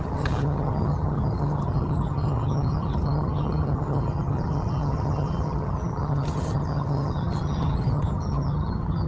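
Wind buffeting the microphone, an uneven low rumble, with a bird singing a run of short high notes from about one and a half to six seconds in. The sound drops out completely for a moment near the end.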